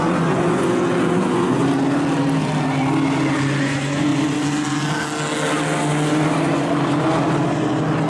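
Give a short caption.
Several Outlaw Tuners compact race cars running together around a dirt oval, their engines held at steady high revs, with the pitch wavering slightly up and down through the turns.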